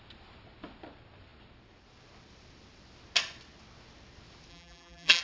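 Two sharp taps on a hard floor about two seconds apart, from a walking cane, over a faint steady room hiss.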